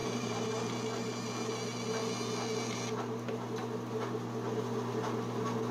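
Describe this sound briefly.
Vertical band saw running steadily with its motor humming while the blade cuts through HDPE plastic sheet, a high whine over the hum.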